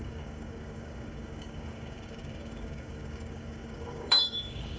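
Steady low machinery hum, with one sharp metallic clink and a brief ring about four seconds in as metal parts of a detached electric davit slewing motor are handled.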